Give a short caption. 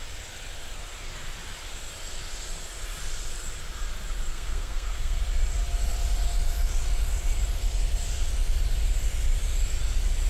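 Boeing 787-9 airliner's jet engines running at low power as it rolls along the runway: a steady deep rumble with a faint whine that comes and goes.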